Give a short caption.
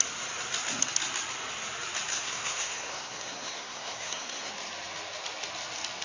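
N-gauge model electric train running across a model truss bridge: a dense stream of rapid clicks from its wheels on the track joints.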